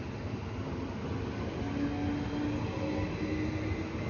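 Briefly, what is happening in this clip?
BreizhGo double-deck electric train passing, a steady rumble and rush of wheels on rail with faint whining tones.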